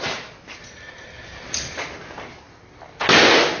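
Powder-actuated nail gun fired once, about three seconds in, its .22-calibre powder load driving a fastener through a wooden wall plate into the concrete floor: a single sharp bang that dies away over about half a second. A few faint clicks come before it.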